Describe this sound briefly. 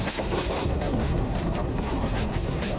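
Passing Indian Railways express, the 12601 Chennai–Mangaluru Mail, heard from the open window of another moving train.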